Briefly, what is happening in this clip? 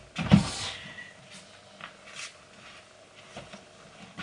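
A person moving about a small room and handling things.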